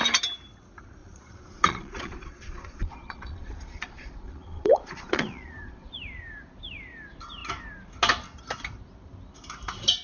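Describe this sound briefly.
Metal parts of a Weber Original Kettle charcoal grill clanking and clinking as they are handled and fitted together: the wheels pressed onto the legs and the legs set into the bowl. Irregular sharp knocks, a few much louder than the rest.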